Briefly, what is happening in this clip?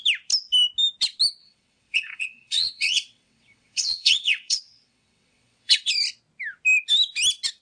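Oriental magpie-robin (kacer) singing.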